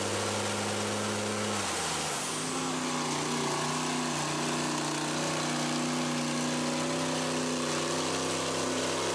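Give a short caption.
Mega mud truck's engine running hard at high revs as the truck churns through a mud bog on huge tires.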